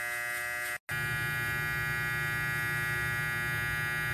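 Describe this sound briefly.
Electric T-blade hair trimmer running with a steady buzz as it edges the hairline.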